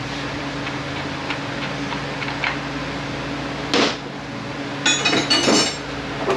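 Hand tools and metal transfer-case parts clinking and clanking on a workbench during teardown: a few light ticks, a sharp clank about three and a half seconds in, then a rattling run of clanks and one more clank near the end, over a steady low hum.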